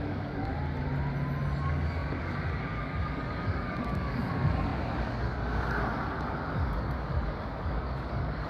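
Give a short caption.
Gusty wind blowing steadily, buffeting the microphone with a heavy low rumble. A faint engine drone rises and falls in the background.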